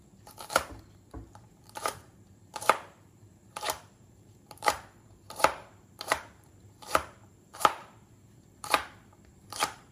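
Wide-bladed cleaver chopping French beans crosswise on a plastic cutting board: a steady series of single sharp chops, a little more than one a second.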